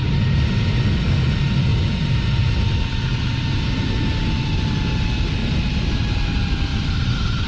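Zip-line trolley pulleys rolling along the steel cable at speed, giving a steady whine that slowly drops in pitch, over heavy wind rush on the microphone.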